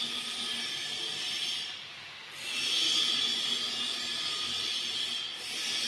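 A power tool running with a steady high-pitched whine and hiss, easing off for a moment about one and a half seconds in before picking up again.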